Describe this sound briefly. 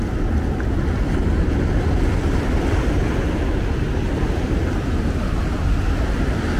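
Ocean surf washing steadily over a rock shelf, with wind rumbling on the microphone.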